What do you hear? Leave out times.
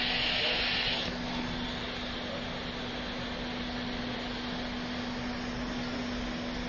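Steady machine-like hum over even background noise.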